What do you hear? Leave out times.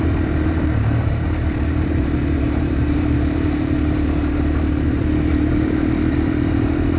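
Yamaha TW200 single-cylinder four-stroke motorcycle engine running steadily while riding on a gravel road.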